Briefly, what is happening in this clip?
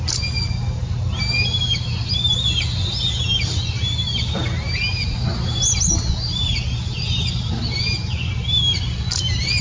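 Bald eagles calling at the nest.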